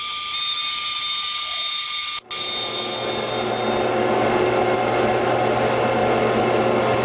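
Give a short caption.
Metal lathe turning a large steel bar, the tool cutting and throwing chips, with a steady high-pitched whine.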